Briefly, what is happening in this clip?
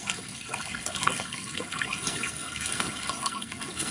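Water of a small shallow creek running over a shale and rock bed: a steady babbling with many small splashes and gurgles.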